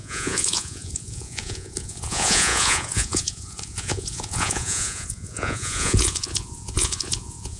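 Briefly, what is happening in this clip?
Hands squeezing and kneading thick grey dirt-and-water slurry in a bucket: wet squelching and sloshing with scattered sharp plops.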